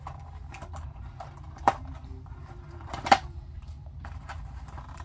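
Hard clear plastic case being handled and pried at: scattered light clicks and crackles, with two sharper plastic snaps, one about one and a half seconds in and a louder one about three seconds in.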